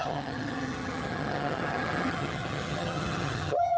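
Snowmobile engine running steadily, then a man's loud shout near the end.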